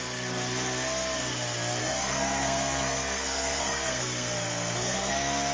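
Petrol string trimmer (brush cutter) engine running steadily while cutting grass. Its pitch dips twice, about one and a half seconds in and again about four seconds in, and picks back up each time.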